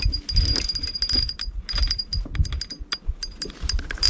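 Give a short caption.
Spinning reel under the strain of a large sturgeon on the line, giving a fast run of clicks with a thin high whine that comes and goes.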